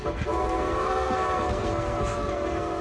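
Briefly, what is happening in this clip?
Steam locomotive's chime whistle blowing several long blasts of a steady multi-note chord, with short breaks between them. Under it runs the rumble and clickety-clack of the rolling train.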